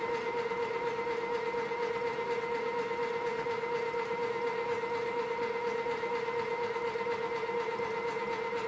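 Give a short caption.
David Brown 25D diesel tractor engine being spun over by its electric starter motor with the decompressor open, a steady whine that clears out whatever is in the combustion chambers of the flooded engine.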